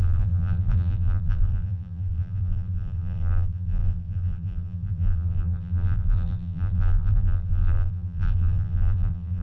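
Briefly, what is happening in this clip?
Vehicle driving on a rough dirt road, heard from inside the cabin: a steady low engine and road rumble with frequent small knocks and rattles from the bumpy surface.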